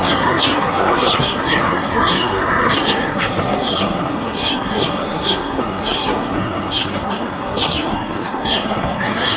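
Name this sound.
bird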